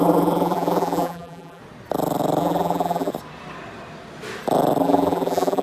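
Yorkshire terrier growling: three long, rumbling growls of about a second each, with short pauses between them.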